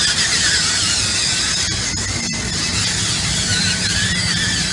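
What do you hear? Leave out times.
Small electric drive motors of a radio-controlled skid steer model whining as it drives over dirt, the pitch wavering up and down with the load.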